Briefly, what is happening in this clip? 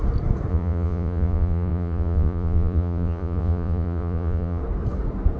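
Steady low rumbling background noise with a faint even hum and a few faint ticks.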